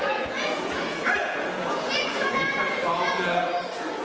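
Many voices chattering and calling across a large, echoing sports hall, with high children's voices rising above the murmur.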